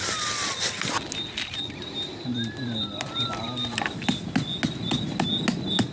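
A stone striking a metal tent peg, driving it into hard ground: a run of sharp knocks about three a second, starting about four seconds in.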